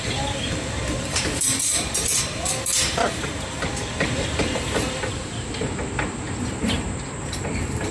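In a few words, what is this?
macaw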